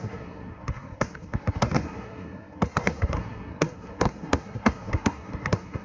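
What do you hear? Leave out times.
Fireworks display heard from across a wide river.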